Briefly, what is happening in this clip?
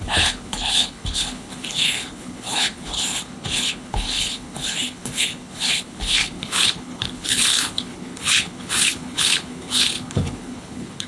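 Silicone spatula stirring softened butter and granulated sugar in a glass bowl.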